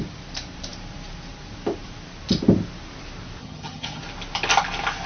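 Light knocks and clicks from a glass bottle and its plastic base and cap being handled and set against a desk. There are a few single knocks, the loudest about two and a half seconds in, and a quick run of small clicks and rattles near the end.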